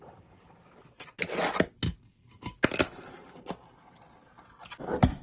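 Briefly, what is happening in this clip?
Fingerboard tricks on a wooden table with a wooden ledge: repeated sharp clacks of the tiny board popping and landing on wood, with the rolling of its small wheels and scrapes of grinds along the ledge between them.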